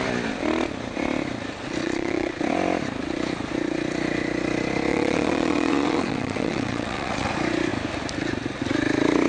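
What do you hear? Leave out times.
2021 GasGas MC450F dirt bike's single-cylinder four-stroke engine under way, its revs rising and falling with the throttle and gear changes.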